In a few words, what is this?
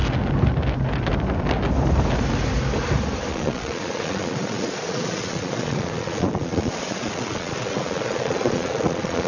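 wind and water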